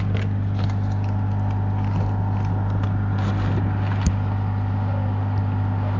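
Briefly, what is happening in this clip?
Steady electric hum of a submersible aquarium filter pump running.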